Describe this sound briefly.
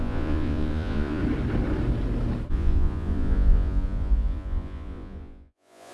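Underwater hydrophone recording beneath lake ice of snowmobiles running on the ice: a steady engine drone.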